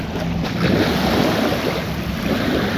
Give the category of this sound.
Soundscapes > Nature